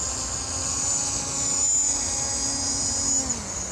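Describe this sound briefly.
DJI Mavic Pro quadcopter's propellers buzzing faintly at a distance, with a steady high whine over a lower hum.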